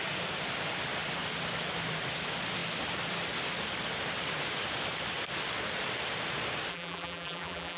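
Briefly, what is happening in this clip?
Fast river rushing over rocks.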